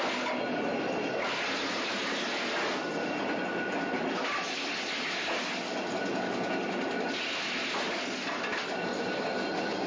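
Belt-driven electric wood chipper chipping branches as they are fed in: a loud, continuous crackle and splintering of wood being cut into chips. It surges about every two to three seconds as each piece is bitten.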